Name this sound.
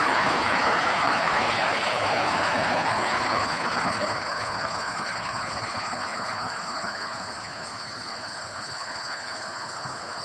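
insects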